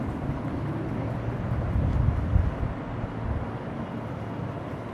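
Steady low rumbling background noise, like distant traffic, with a few brief knocks about two to three seconds in.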